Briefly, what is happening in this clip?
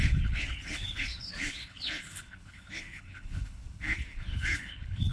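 Ducks on a pond quacking and calling in short, repeated calls, with a few calls that slide up and down in pitch, over a steady low rumble.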